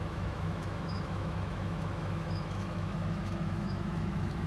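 A steady low hum with a faint even pulsing, and short faint high chirps about every second and a half.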